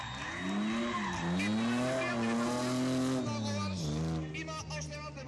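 A drift car's engine revs hard while its tyres squeal through a sideways slide. The pitch climbs, dips once, then is held high for over a second before falling back to a steadier lower note about three and a half seconds in.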